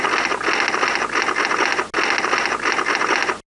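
Rapid mechanical clattering in two runs, the second starting after a brief break about two seconds in. It cuts off suddenly near the end.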